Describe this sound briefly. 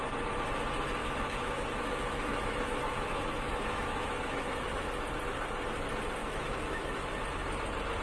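A boat's engine running steadily.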